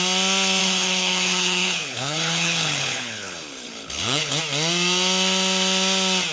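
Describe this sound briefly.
Stihl MS 661 two-stroke chainsaw cutting through a log.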